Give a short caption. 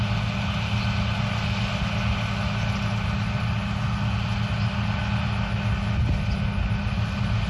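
Tractor engine running steadily under load, a low even drone.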